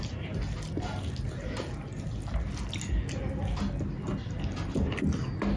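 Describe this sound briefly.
A person chewing mouthfuls of rice and chicken curry eaten by hand, with scattered sharp clicks.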